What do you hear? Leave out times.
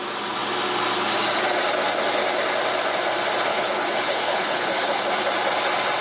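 Acer 1760 geared-head engine lathe running with its tool cutting hard Stellite (mid to high 50s Rockwell C).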